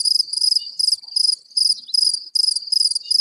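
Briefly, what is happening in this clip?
An insect, cricket-type, chirping in a steady, even rhythm.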